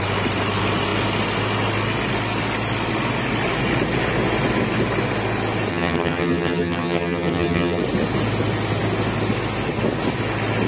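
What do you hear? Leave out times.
Riding in a moving jeepney in heavy rain: a loud, steady rush of wind buffeting the microphone and tyres hissing on the wet road, over the low steady drone of the engine.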